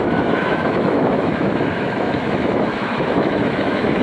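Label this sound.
jet engine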